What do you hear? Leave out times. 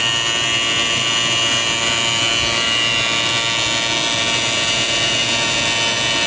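Brush-trimming rig on a lathe running steadily: an electric motor-driven cutting head trimming the nylon bristles of a long brush roller, with a steady high whine.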